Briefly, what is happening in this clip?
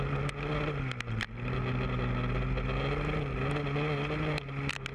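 Honda ATV engine running under way, its pitch rising and falling again and again as the throttle opens and closes. Sharp knocks are heard now and then over the engine.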